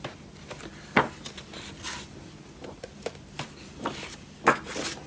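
Pages of a large world atlas being flipped: a faint string of paper rustles and flicks, with two sharper page slaps, one about half a second in and one near the end.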